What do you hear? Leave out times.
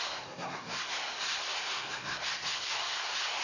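Hands rubbing and scraping over Rexine vinyl cloth and a panel as it is fitted and smoothed down, a dry rasping rustle that swells and fades in irregular strokes.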